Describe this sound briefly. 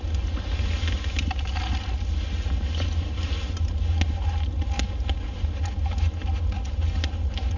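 Campfire cooking.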